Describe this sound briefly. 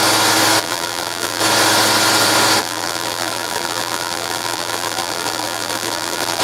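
Film projector running: a steady motor and fan whir with an even hum under it.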